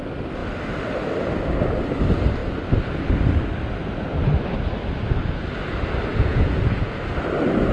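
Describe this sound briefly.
Ocean surf breaking and washing over a rock ledge, surging and easing from swell to swell, with wind buffeting the microphone.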